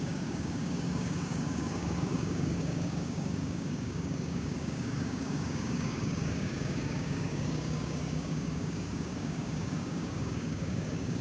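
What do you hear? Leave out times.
Steady motor vehicle engine hum with road traffic noise, unbroken throughout.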